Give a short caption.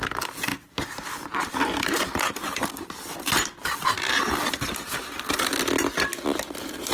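Cardboard box and its folded cardboard insert being handled: irregular scraping and rustling, broken by scattered sharp knocks and clicks.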